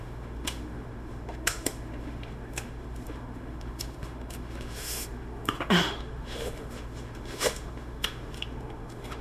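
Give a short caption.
A person biting and chewing kernels off a corn cob close to the microphone.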